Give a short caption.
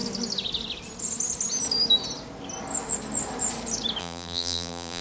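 Birds chirping and twittering throughout.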